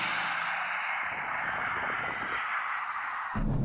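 Edited transition whoosh: a steady band of hiss-like noise with no engine note in it, fading a little and cutting off suddenly near the end.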